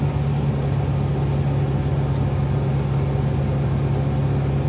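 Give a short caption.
Excavator engine running at a steady pitch, heard from inside the cab.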